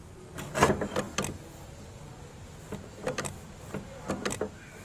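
Diesel injector nozzle on a hand-pumped nozzle tester, spraying in short, irregular bursts as the pump is worked, loudest about a second in. The nozzle atomises poorly and opens below 20 MPa, a sign of a faulty injector.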